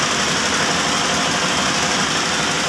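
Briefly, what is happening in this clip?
Yanmar TF105R single-cylinder diesel engine running steadily, belt-driving a two-cylinder V-type air compressor pump that is pumping up its 250-litre tank on a test run.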